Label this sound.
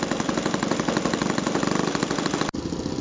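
model airplane engine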